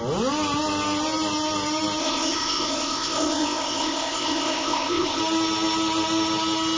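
Chainsaw engine revved from idle up to full throttle about half a second in, then held at a steady high pitch.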